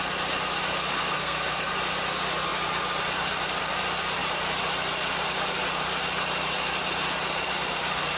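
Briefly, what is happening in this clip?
Lucas swingblade sawmill running steadily, its petrol engine driving the circular blade as the carriage is pushed slowly through a log, sawing a cant. The sound stays even, with no change in pitch or level.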